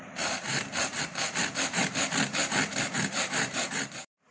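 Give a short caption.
A thin saw blade rasping back and forth across the top of a metal aerosol spray can in rapid strokes, pausing briefly a few times. It cuts off suddenly, leaving a steady hum with one sharp click.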